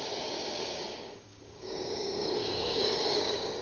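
A woman breathing slowly and deeply: one breath of about a second, a short pause, then a longer breath of about two seconds.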